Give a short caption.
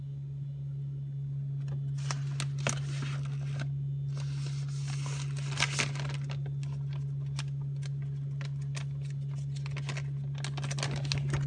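Plastic cheese packaging being handled, crinkled and torn open in many irregular crackling bursts. A steady low hum runs underneath.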